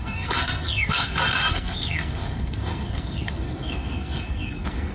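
High bird calls sliding down in pitch, repeated, with a quick run of short peeps near the end. A few brief rustling noises, about a second in, are the loudest sounds.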